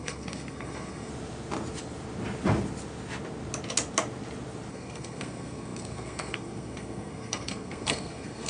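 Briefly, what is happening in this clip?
Light clicks and taps of hands and a small tool working on a motorcycle throttle housing and cable, coming in scattered small groups.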